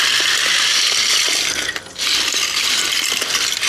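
Clear ice cubes being dumped out in a rush, a dense clatter of many small clinks in two pours with a short break about two seconds in.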